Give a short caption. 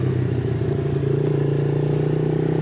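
Small single-cylinder four-stroke off-road engine running under throttle while riding. Its pitch climbs steadily.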